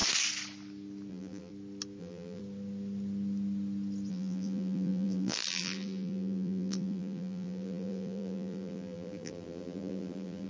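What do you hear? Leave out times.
Five single shots from a 1970s Ruger 10/22 semi-automatic .22 rifle.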